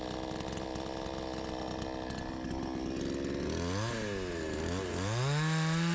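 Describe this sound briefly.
Two-stroke chainsaw idling steadily.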